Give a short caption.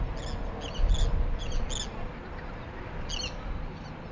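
Birds calling in a scattered series of short, high chirps and squawks over a low rumble of wind on the microphone.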